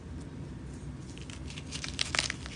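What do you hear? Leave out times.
Dry compacted sand crunching and crumbling as fingers break it apart, in irregular gritty bursts.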